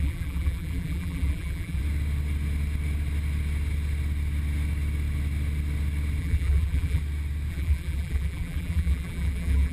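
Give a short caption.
Cessna 172's piston engine and propeller running at steady cruise power, heard from inside the cabin as a constant low drone.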